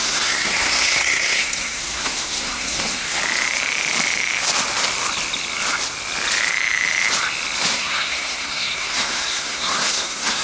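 Frogs calling: a trilled call about a second long, repeating every two to three seconds, over rustling and crackling from an otter rubbing itself in dry grass.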